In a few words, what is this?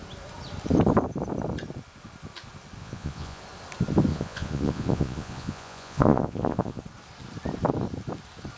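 wind noise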